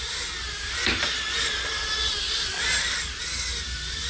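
Micro FPV drone's small motors whining in flight, the pitch wavering as the throttle changes, with one sharp tap about a second in.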